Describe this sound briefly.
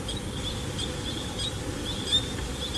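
Tree frogs calling.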